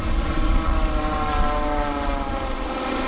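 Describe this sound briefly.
Boeing 787-9 jet airliner flying past low on final approach, its turbofan engines whining over a deep rumble.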